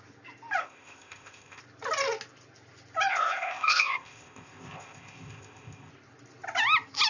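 A cat meowing several times, short high calls that rise and fall, over a steady low hum.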